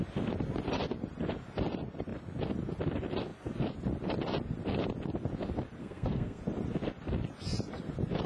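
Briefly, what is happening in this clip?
A narrow-gauge train carriage running along the track, a loud, steady rumble heard from inside the carriage.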